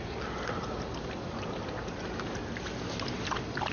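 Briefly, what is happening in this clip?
Water trickling and lapping in a plastic kiddie pool: a steady soft hiss with a few faint small clicks.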